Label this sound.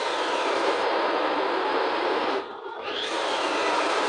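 compressed air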